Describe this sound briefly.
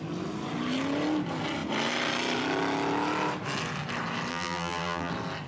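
A race car's engine revving hard as it passes close.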